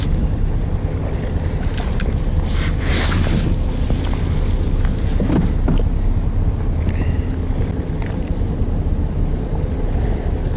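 Charter fishing boat's engine running with a steady low hum, with some wind on the microphone and a couple of short knocks.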